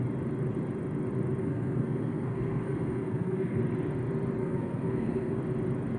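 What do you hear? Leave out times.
MG ZS on the move, heard from inside the cabin: steady road and engine noise, a constant low sound with no changes or sharp events.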